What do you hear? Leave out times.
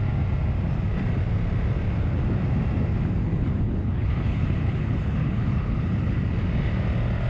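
Motor vehicle driving on a mountain road: a steady, heavy low rumble of engine, wind and road noise, with the engine's pitch drifting up and down.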